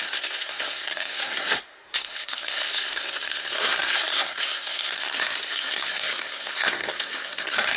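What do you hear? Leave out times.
Stick (arc) welding electrode arc crackling and sizzling.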